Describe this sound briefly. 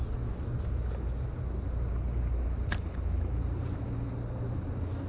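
Wind buffeting the microphone, a steady, gusty low rumble, with a few faint clicks as the angler handles the hook and reel.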